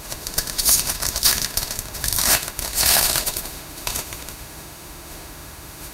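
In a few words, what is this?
card pack wrapper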